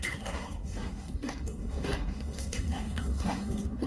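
Close-up chewing of a mouthful of rice and greens, with many soft, irregular mouth clicks, and fingers mixing rice and greens on a plate.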